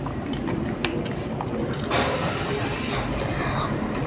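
Mouth sounds of eating mie ayam chicken noodles: a hissing slurp of about a second around the middle, with chewing and a few faint clicks.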